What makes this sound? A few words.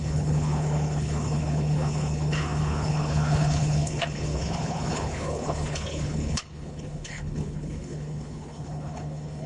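engine pulley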